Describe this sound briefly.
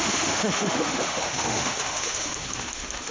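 A border collie running and leaping through shallow sea water, its legs splashing continuously and irregularly.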